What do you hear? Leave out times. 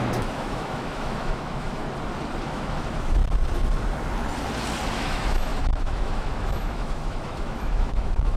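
Street traffic noise: a steady rumble and wash of passing vehicles.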